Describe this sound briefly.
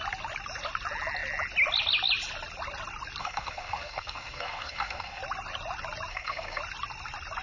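A small stream trickling and babbling steadily.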